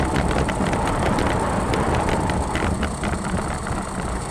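Car engine and road noise heard inside the cabin of a moving car, a loud steady rumble with many small crackles and no single impact.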